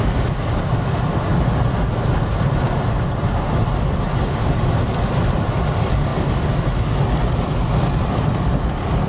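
Steady, low wind and road noise inside a vehicle cabin, with rain on the windshield and a few faint raindrop ticks.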